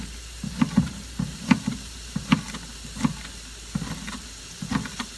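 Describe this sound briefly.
Chef's knife dicing a red bell pepper on a cutting board.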